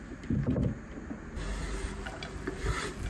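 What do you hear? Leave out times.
Halved small potatoes and minced garlic sizzling in a frying pan, with a utensil clicking and scraping against the pan as they are stirred.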